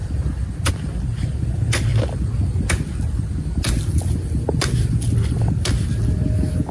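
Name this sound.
hoe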